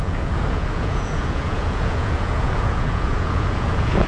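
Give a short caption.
Steady tyre, road and wind noise from a car driving slowly on a paved road, picked up outside the car's window.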